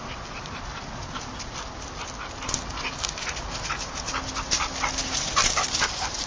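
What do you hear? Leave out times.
A dog panting close by, with short crunching steps on a gravel path.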